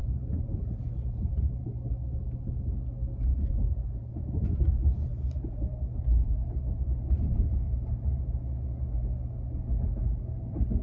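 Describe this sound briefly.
Low steady rumble and hum of a Sapsan high-speed electric train (Siemens Velaro RUS) running on the rails, heard from inside the passenger car.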